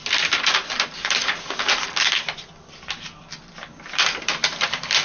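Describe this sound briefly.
A paper sewing pattern and shirt fabric being handled and folded back on a table, rustling in irregular bursts, with quick scratching strokes of tailor's chalk marking the dart points.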